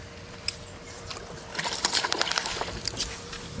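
A hooked fish being brought to the side of a boat: a quick flurry of sharp clicks and rattles about two seconds in, over a steady faint hum and low rumble.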